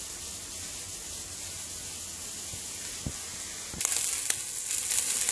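Bacon and chopped onion frying in a non-stick pan in the bacon's own fat, sizzling and crackling; it comes in suddenly about four seconds in, after a faint steady hiss.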